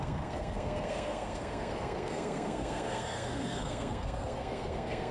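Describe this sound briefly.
Wind buffeting the microphone, with water washing against the rocks at the water's edge: a steady rushing noise.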